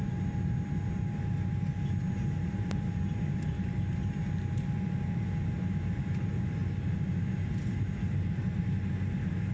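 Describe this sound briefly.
Airliner cabin noise in flight above the clouds: a loud, even rumble of engines and rushing air, with a faint steady whine held throughout.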